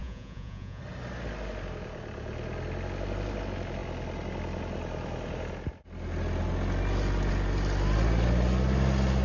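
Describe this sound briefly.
Off-road 4x4 vehicle engine running and revving, its pitch rising and falling as it works.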